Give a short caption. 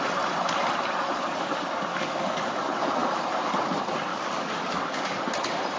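Miniature railway train running along the track: a steady rumble of small steel wheels on the rails, with sharp clicks now and then from rail joints.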